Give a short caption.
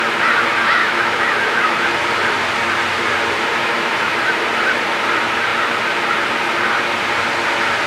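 Outdoor ambience.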